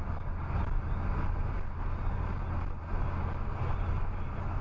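Steady road and engine noise of a car driving at freeway speed, heard from inside the cabin: a deep, even drone with tyre hiss and no distinct knocks or horns.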